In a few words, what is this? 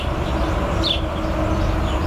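bird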